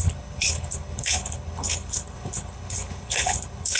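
A fork mashing avocado in a bowl: faint, short scrapes and taps of the fork against the bowl, about two a second.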